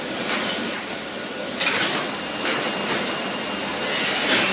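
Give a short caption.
Board-handling line with a vacuum lifting gripper at work: rough-sawn wooden boards knock and clatter against each other and the roller conveyor as they are picked up and stacked.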